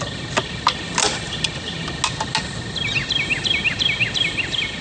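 Several sharp metallic clicks of a break-action single-shot shotgun being handled, the loudest about a second in with a brief ring. Rapid high chirping follows in the last two seconds.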